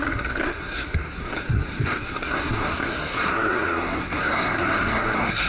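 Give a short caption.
Yamaha YZ85 two-stroke motocross engine under riding load, its pitch rising and falling over and over as the rider revs up, shifts and backs off through the track. A low rush of wind on the microphone runs underneath, with a few sharp knocks from the rough ground.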